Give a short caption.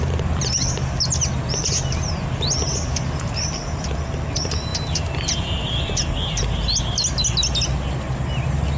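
A hummingbird singing.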